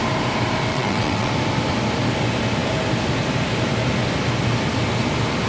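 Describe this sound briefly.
Steady running noise of a Liebert DS computer-room air conditioner: an even rushing hum with a few faint steady whines on top.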